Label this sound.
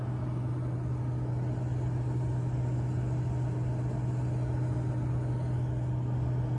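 combine harvester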